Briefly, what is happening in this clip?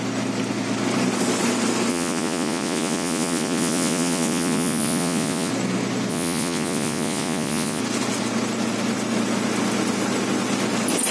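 MSRTC bus's diesel engine running steadily under way, heard from inside the cabin as a steady drone.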